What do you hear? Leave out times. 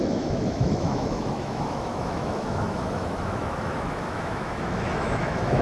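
Ocean surf breaking on a sandy beach, a rushing noise that swells and fades several times as waves come in, with wind buffeting the microphone.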